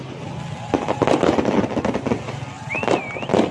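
Fireworks exploding in an irregular series of sharp bangs, the loudest about three seconds in.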